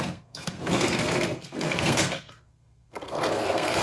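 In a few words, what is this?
toy train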